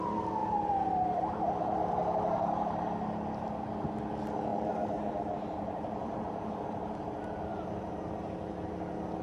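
Ambulance siren sliding down in pitch over about two seconds, then wavering at a lower pitch while it slowly fades, over a steady low hum.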